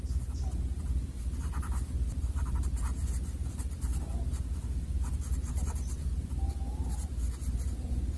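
Charcoal pencil scratching on paper in quick, short scribbling strokes, faint, over a low steady hum.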